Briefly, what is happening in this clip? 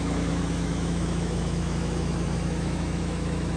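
Pressure washer engine running steadily, with the even hiss of a rotary surface cleaner spraying water onto a concrete floor.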